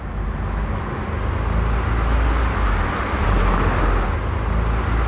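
Street traffic: a steady low rumble of cars going by, which swells a little about midway as one passes closer.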